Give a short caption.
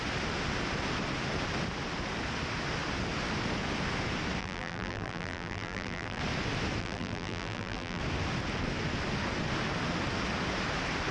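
Steady loud wind rush over a helmet-mounted camera's microphone while riding a motorcycle at road speed.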